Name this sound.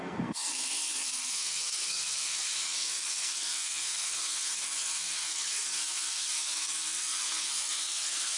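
water tap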